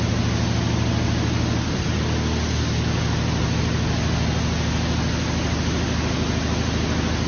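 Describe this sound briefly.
Automatic car wash equipment running with a loud, steady rushing hiss, over a steady low hum from an idling car engine.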